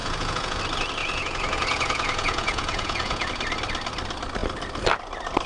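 Pre-1919 vintage motorcycle engine running on the road, with wind rush, easing off slightly near the end as the bike slows. A sharp click comes about four and a half seconds in.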